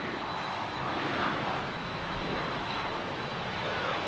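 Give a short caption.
Boeing 747-400's four jet engines at taxi power as the jumbo taxis close past: a steady rush with a thin high whine.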